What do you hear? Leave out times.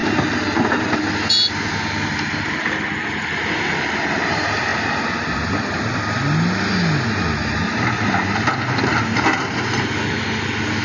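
Diesel engine and hydraulics of an XCMG XE210 crawler excavator running under load as it digs and swings.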